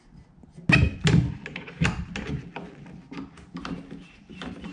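Wooden carcass parts and bar clamps being handled and tightened during a glue-up: two loud knocks about a second in, then a run of lighter irregular clicks and knocks.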